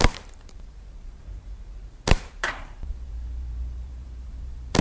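Three sharp cracks of a .25 Hatsan Striker break-barrel spring air rifle firing, about two and a half seconds apart. A fainter crack follows the second shot.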